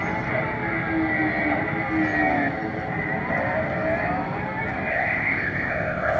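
Several kiddie go-karts running together, a steady overlapping motor drone whose pitches rise and fall as the karts speed up and slow around the track.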